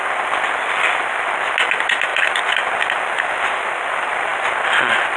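Small clicks and ticks of a precision screwdriver turning a tiny screw into a white plastic robot-kit part, a quick run of them for about a second and a half starting about one and a half seconds in.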